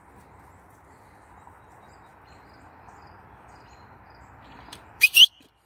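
Steady outdoor background hiss, then near the end two quick, loud, rising whistles from a person calling the dog back.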